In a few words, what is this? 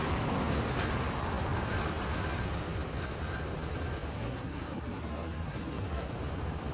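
freight train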